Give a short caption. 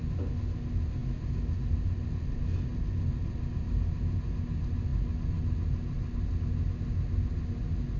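Steady low machine hum and rumble with a few constant tones above it, unchanging.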